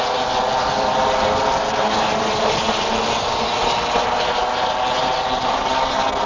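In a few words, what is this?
car engine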